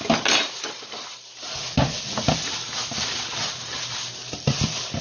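Hands in plastic gloves squishing and turning egg roll filling of raw ground pork, shredded cabbage and carrot in a glass bowl, a moist squelching noise, with a few sharp clicks, the loudest about two seconds in.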